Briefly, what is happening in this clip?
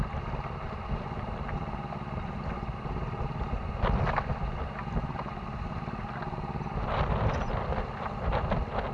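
Sailboat's engine running steadily under wind on the microphone.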